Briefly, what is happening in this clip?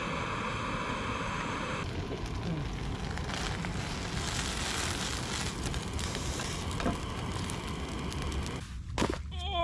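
Coleman gas canister stove burning steadily under a hinged sandwich-toaster pan.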